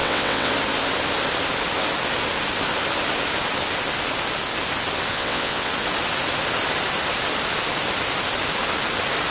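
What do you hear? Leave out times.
Turbomeca Astazou 3N2 gas turbine running: a loud, steady rush of jet noise with a thin high whistle on top.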